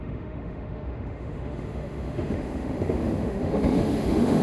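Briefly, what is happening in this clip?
Metro train passing on an open-air curve, its wheels rumbling and squealing on the curve.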